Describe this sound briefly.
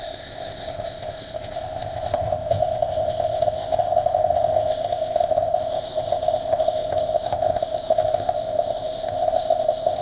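Aquarium equipment humming steadily while air bubbles stream up through the tank water, with faint scattered clicks.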